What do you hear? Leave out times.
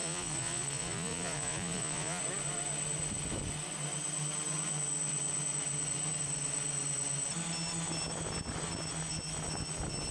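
Quadcopter drone's motors and propellers humming steadily, with the rising and falling notes of 125 cc motocross bikes revving in the distance.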